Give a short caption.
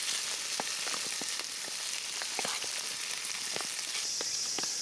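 Chicken frying in a pan on a camp stove: a steady sizzle with frequent sharp pops and crackles of spitting fat.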